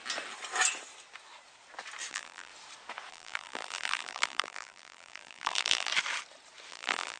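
Footsteps on dry, stony dirt, with irregular scrapes and rustles and a longer rustling stretch about five seconds in.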